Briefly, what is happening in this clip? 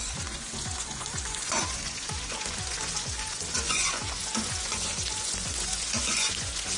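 Cut okra frying in hot oil in a steel kadhai, with a steady sizzle. A spoon scrapes and knocks sharply against the pan now and then as the okra is stirred.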